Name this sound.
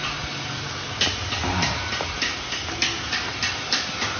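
footsteps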